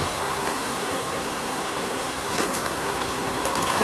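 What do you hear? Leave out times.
A steel spatula clicking and scraping a few times against a steel pan of cooking tomato masala, over a steady hiss.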